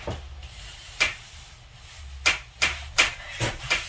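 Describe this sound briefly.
Stiletto heels stepping and turning on a rug-covered floor: a string of light, irregular taps.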